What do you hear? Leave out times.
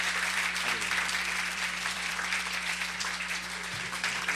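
Audience applauding, faint.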